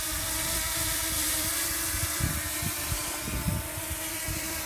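DJI Mini 2 quadcopter hovering, its propellers giving a steady multi-tone whine, with wind rumbling unevenly on the microphone.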